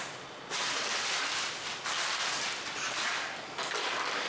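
Rustling of foam packing sheets and plastic wrap being handled in a cardboard box as a unit is unpacked, in a few short bursts.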